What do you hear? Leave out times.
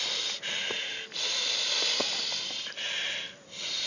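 A man hissing and breathing hard through an open mouth, in long noisy bursts broken by short pauses.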